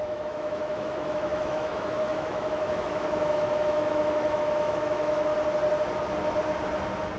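Ship's cargo crane running while lifting a slung load: a steady mechanical whine with one clear held tone over a noisy drone, swelling slightly midway and fading near the end.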